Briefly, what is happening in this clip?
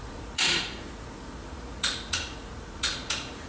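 Two sharp clicks of the dash toggle switches being flipped.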